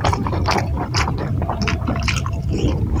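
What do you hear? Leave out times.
Close-up eating sounds: a person chewing mouthfuls of rice and egg curry eaten by hand, with many irregular wet mouth clicks and smacks, and fingers mashing rice on a steel plate. A low steady hum runs underneath.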